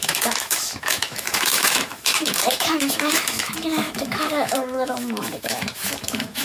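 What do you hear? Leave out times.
Plastic packaging of a LEGO DOTS bracelet crinkling and tearing as it is handled and opened by hand, in many quick, irregular rustles.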